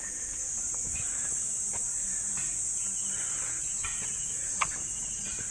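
Steady high-pitched drone of an insect chorus, with light footsteps on a concrete path and a single sharp tick about four and a half seconds in.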